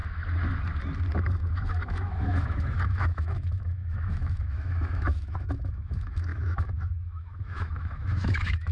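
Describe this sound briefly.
Nacra 17 catamaran sailing fast, with wind and rushing water making a heavy, steady rumble.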